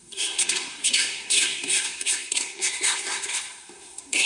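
Repeated rasping scrapes on a copper pastry tray as a dioul pastry sheet is worked on it, several short strokes a second with a brief pause near the end.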